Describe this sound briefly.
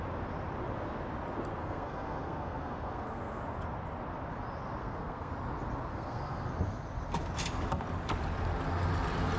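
Traffic rumbling on the concrete road bridge overhead, a steady low roar with a hum.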